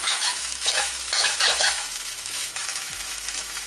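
Beetroot rice being stirred and tossed with a spatula in a wide frying pan, scraping strokes over a frying sizzle. The strokes are louder in the first two seconds, then softer.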